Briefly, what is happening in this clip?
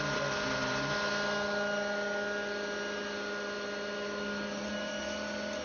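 Cooling fans of an enclosed GPU mining rig case whirring steadily, a hum of several steady tones over an airy hiss.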